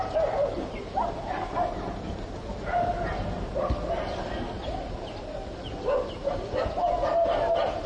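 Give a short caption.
Dogs barking now and then, with faint voices in the background.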